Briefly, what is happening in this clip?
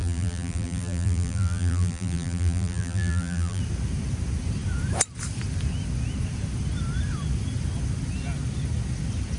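Steady low outdoor rumble on a golf driving range, broken by a few sharp clicks of golf shots being struck.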